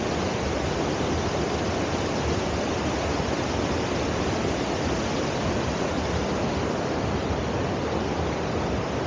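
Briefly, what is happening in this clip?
Fast mountain river rushing over a rocky bed, a steady, unbroken noise of white water.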